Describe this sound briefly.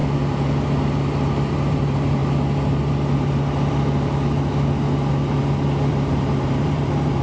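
Ultralight aircraft's engine and propeller droning steadily at cruise, recorded on board, with a constant low hum and no change in pitch.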